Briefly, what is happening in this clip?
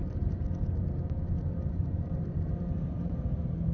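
Steady low rumble of a moving vehicle, with a few held low tones over it.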